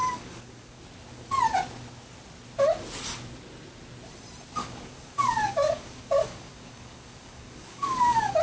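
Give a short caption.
Puppy whining.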